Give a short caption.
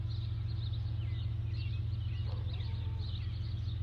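A large engine running with a steady low drone that slowly grows louder, with birds chirping and calling over it.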